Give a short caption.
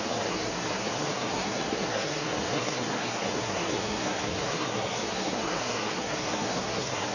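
Waterfall's steady rush of falling water.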